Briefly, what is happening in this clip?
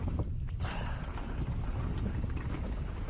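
Wind buffeting the microphone of a camera on a mountain bike riding fast down a dirt trail, with scattered clicks and rattles from the bike.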